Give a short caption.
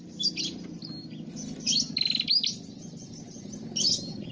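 Female prenjak (prinia) calling.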